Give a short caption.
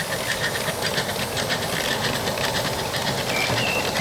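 Live-steam 5-inch gauge model steam locomotives running on ground-level track, with steady steam hissing and wheel noise on the rails.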